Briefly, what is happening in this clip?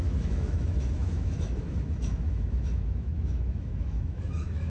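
Freight train's cars rolling past at close range with a heavy low rumble of wheels on rail.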